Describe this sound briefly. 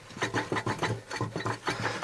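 Irregular metal clicks, knocks and scraping from repair work on an opened tractor gearbox.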